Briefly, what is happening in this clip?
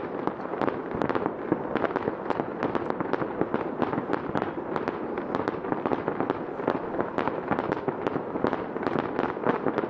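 Fireworks display.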